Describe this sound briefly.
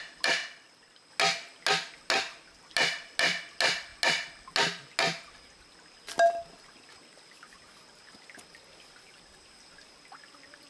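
Bamboo knocking on bamboo.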